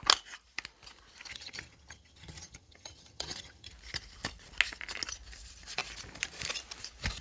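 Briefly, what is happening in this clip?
Plastic top shroud of a 26cc gas engine being worked off by hand: irregular clicks, creaks and scrapes of plastic flexing and catching on the engine.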